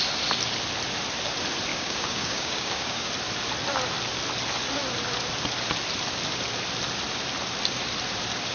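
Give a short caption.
Rainwater dripping and trickling off a rock face into a waterhole after overnight rain: a faint, even patter with scattered louder drips.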